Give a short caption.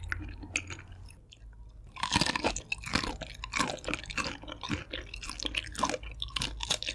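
Close-miked chewing of shrimp.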